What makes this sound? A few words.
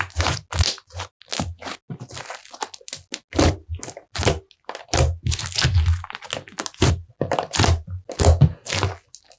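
slime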